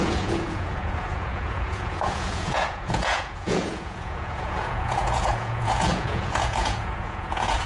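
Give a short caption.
Kitchen knife chopping onion on a wooden cutting board.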